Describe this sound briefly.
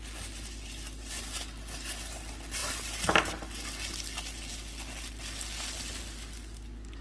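Plastic bubble wrap crinkling and rustling as hands unwrap a small miniature from it.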